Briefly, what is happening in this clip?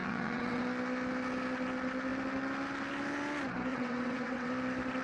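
Sport motorcycle engine under way on a race track, heard from an on-board camera with heavy wind noise on the microphone; the engine note rises and falls gently with the throttle.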